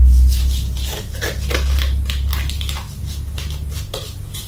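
Scissors snipping and plastic packaging crinkling as a tinsel garland is cut out of its wrapping: a quick run of small crisp cuts and rustles. A low hum underneath stops about four seconds in.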